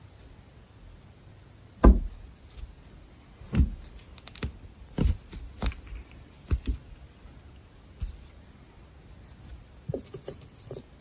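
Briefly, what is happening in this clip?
Soft, irregular knocks and taps.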